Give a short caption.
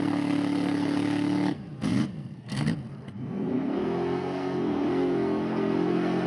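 Pickup truck engine running hard at steady revs as the truck churns through a deep mud pit.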